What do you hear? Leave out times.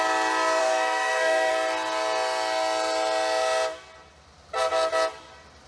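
Diesel freight locomotive's multi-note air horn blowing close by.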